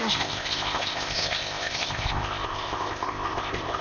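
Running water trickling steadily in a stone-lined garden pool.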